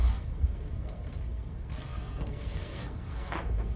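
A few soft rustles of handout paper sheets being handled, over a low steady room hum.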